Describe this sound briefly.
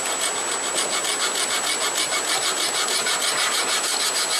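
Small hand saw cutting the blade slot into an antler knife handle.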